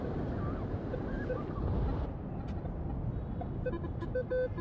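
Wind and surf rush on the microphone. From about three and a half seconds in, a Minelab Manticore metal detector beeps in a quick, even series of short mid-pitched tones, signalling metal under the coil.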